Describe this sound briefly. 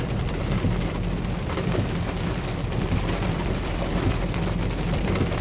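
Heavy rain falling steadily on a car's roof and windscreen, heard from inside the moving car. Under it the car's engine and its tyres on the flooded road keep up a steady low rumble.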